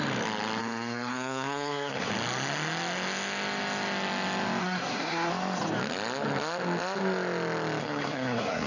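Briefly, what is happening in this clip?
Engines of several compact demolition-derby cars revving, their pitch rising and falling over and over as they run at once.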